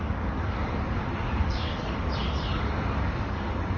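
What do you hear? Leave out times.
Steady low hum of room noise.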